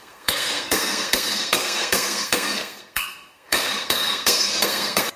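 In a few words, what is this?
hammer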